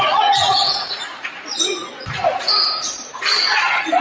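Basketball being dribbled on a hardwood gym floor: a few separate bounces, with the reverberation of a large hall.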